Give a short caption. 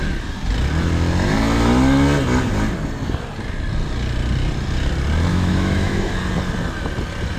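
Off-road motorcycle engines running through a practice run, revving up and easing off over and over.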